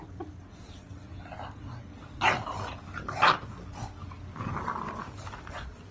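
English bulldogs play-fighting, with growling noises: two short loud ones a little past halfway and a longer, quieter one near the end.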